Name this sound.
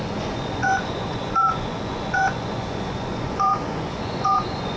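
phone keypad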